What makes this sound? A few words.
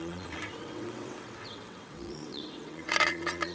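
fishing tackle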